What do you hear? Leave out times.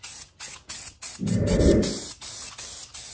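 Aerosol spray-paint can hissing over trike parts.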